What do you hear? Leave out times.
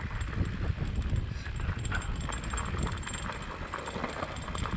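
Mountain bike clattering and rattling over a rough, rocky trail, with many small knocks over a constant rushing rumble.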